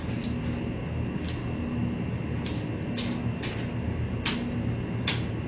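Casino chips clicking together as they are handled and stacked, a scattering of sharp separate clicks, most of them in the second half, over a steady low hum.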